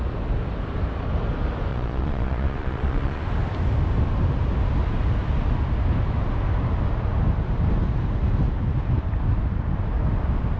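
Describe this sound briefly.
A car driving on a city street: a steady low rumble of road and wind noise.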